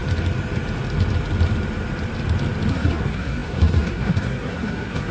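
Model freight train rolling past on layout track: a steady low rumble of metal wheels on rail, with scattered light clicks and a faint steady tone.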